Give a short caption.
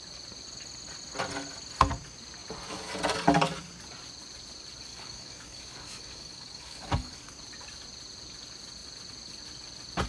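Steady high-pitched insect chorus, like crickets chirring, with a few scattered knocks and scrapes from digging a post hole by hand and handling bamboo poles.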